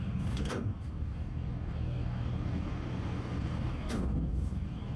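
Ford 6.7L Power Stroke turbo diesel idling steadily, with two short knocks from handling, about a second in and about four seconds in.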